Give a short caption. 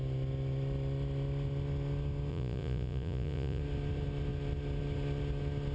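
2007 Suzuki GSX-R's inline-four engine heard from on the bike, revs rising as it pulls away.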